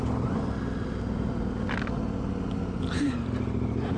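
KTM 1090 Adventure R's V-twin engine running steadily at low road speed on a gravel road, with two brief clicks about two and three seconds in.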